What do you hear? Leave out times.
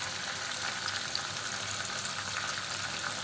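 Marinated chicken pieces deep-frying in hot oil: a steady sizzle thick with small crackling pops as the pieces fry through.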